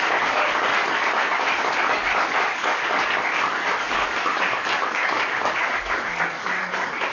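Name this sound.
audience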